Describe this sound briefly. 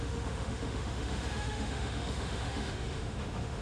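Milking-parlour machinery running steadily: the vacuum system and pulsing milking units of a dairy parlour, a constant hum and hiss.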